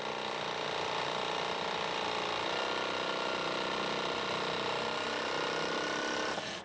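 Milwaukee M12 Fuel brushless Hackzall, a one-handed reciprocating saw fitted with a Diablo carbide-tipped pruning blade, running steadily as it cuts through a green rhododendron trunk. The blade is held in the cut without raking, so wood chips stay in it and the cut goes slowly, and the 12-volt battery is running low. The pitch drops slightly about two and a half seconds in, and the saw stops abruptly shortly before the end.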